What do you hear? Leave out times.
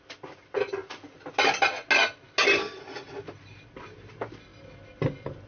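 Crockery clinking and clattering as plates and a bowl are handled: scattered sharp clinks.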